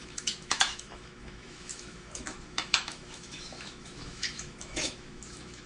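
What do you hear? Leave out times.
Tableware clinking during a meal.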